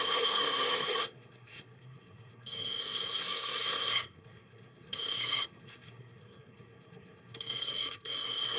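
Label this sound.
wood lathe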